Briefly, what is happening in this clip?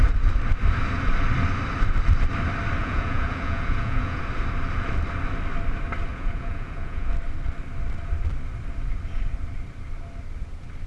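Mountain bike riding fast down a bumpy dirt trail: wind buffeting the microphone and the tyres and frame rumbling and rattling over the ground. A faint steady whine sits underneath for most of the run.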